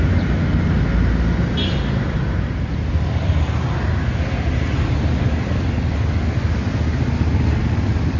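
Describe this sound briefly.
Street traffic of motorbikes and cars, heard from among it.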